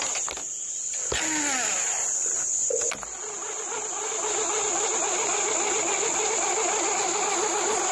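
Insects droning steadily at a high pitch, with a sharp click about two and a half seconds in.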